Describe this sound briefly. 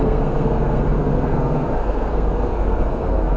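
Steady engine and road noise of a car driving, picked up by a dashcam inside the car.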